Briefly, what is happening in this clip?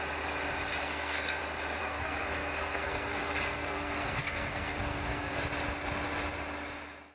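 Massey Ferguson 6485 tractor running steadily under load, driving a side-arm flail hedge cutter whose head is chewing through hedge growth.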